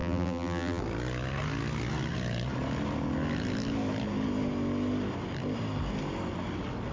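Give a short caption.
KTM enduro motorcycle engine revving as the bike is ridden round a motocross circuit, its pitch rising and falling again and again.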